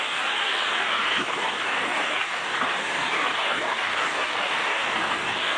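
Geyser erupting: a steady rush of spouting water and steam, with continual bubbling and splashing.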